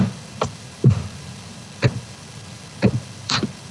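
Scattered sharp clicks and ticks on a video-call audio feed, about one a second at first and closer together near the end, over a faint low hum.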